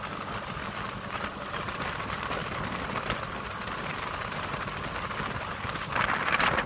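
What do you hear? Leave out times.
Motorboat under way: the engine runs with a steady hum under wind on the microphone and water rushing past the hull.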